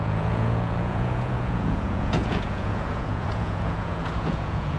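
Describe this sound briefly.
Heavy rotator tow truck's diesel engine running under load while its hydraulic boom and winch lift and roll an overturned utility truck back onto its wheels.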